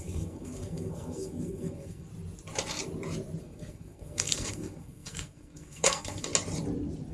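Fresh banana leaf rustling and crinkling as it is folded and wrapped by hand, with a few sharper crackles about three, four and a half and six seconds in.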